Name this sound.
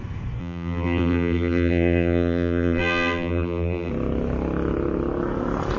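street traffic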